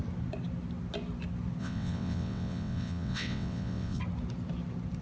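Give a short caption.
Light clicks and knocks of plastic mixing cups, a small bottle and its cap being handled while automotive paint is measured and mixed.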